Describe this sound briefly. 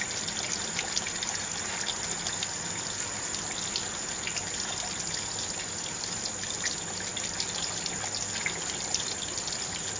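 A stream of water pouring and splashing steadily, with small knocks from hands working under it and a steady high-pitched whine behind.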